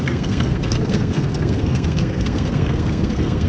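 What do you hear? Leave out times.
Steady wind rumble buffeting the microphone, with scattered small clicks over it.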